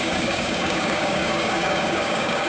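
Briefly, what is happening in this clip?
Hydraulic excavators working attachments in a run of separate clips.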